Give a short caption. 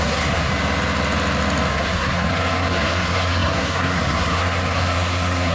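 Kubota WR572 head-feed combine harvester cutting rice.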